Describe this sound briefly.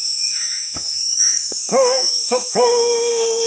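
Steady high-pitched chorus of crickets and other insects, with scattered sharp knocks.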